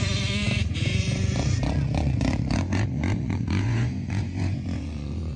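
Sport ATV engines running, their pitch rising and falling with the throttle.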